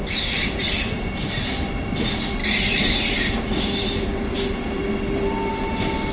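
Vande Bharat Express electric trainset rolling slowly through the station with a steady low rumble. Over it comes a run of high squeals at the wheels, about eight or nine short bursts, the loudest about two and a half seconds in.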